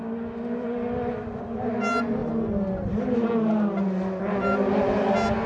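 Rally car engine approaching along the stage, its note rising and falling as it revs and shifts, growing louder toward the end. A few short high-pitched tones sound over it.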